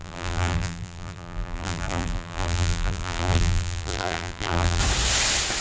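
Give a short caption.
Thick rubber hydraulic hoses being handled and pushed along a steel sweeper housing: a few dull knocks and scrapes.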